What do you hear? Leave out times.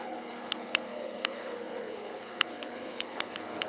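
Steady electrical hum made of several tones, with about a dozen sharp clicks scattered irregularly through it.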